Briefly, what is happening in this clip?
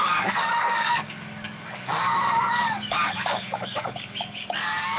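White domestic geese honking in four bouts of several calls each.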